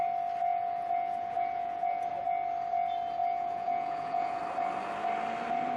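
Railroad level-crossing warning bell ringing steadily at one pitch, about two strikes a second. Underneath, a diesel locomotive's engine runs, its note rising briefly a little past halfway.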